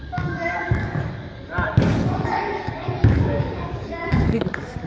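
Soccer ball being juggled: a series of dull thuds, roughly one to two a second, as the ball is kept up off a child's feet, knees and chest, in a large echoing indoor hall.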